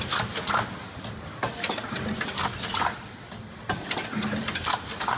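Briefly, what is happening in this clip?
CP3004 four-lane K-cup filling and packing machine running at speed.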